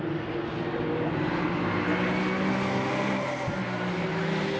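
Race car engine passing at speed, its note swelling as the car draws near and runs past. There is a short break in the engine note about three and a half seconds in.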